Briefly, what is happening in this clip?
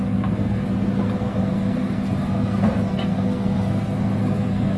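Hitachi 210 hydraulic excavator's diesel engine running steadily under load as it digs, a steady low hum.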